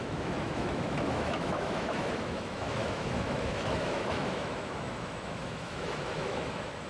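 Autorack freight cars rolling past close by: a steady rumble of steel wheels on the rails, with a few sharp clicks over the rail joints in the first couple of seconds and wind buffeting the microphone. The noise eases gradually.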